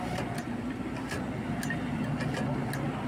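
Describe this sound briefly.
Hand-lever potato fry cutter being worked, sharp irregular clicks as potatoes are pressed through its blades and the cut sticks drop into a steel bowl, over a steady low engine hum.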